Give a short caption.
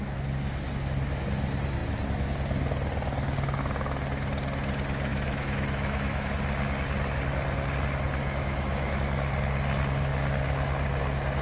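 Helicopter in flight nearby, its rotor blades beating in a fast, steady pulse over a low engine drone.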